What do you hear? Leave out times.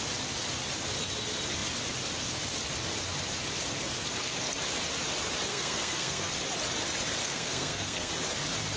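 Floodwater and heavy rain rushing in a steady, loud wash of noise.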